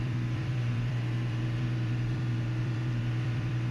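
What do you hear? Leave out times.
John Deere 3155 tractor's six-cylinder diesel engine running steadily under load while pulling a disc harrow through the ground, heard from the driver's seat.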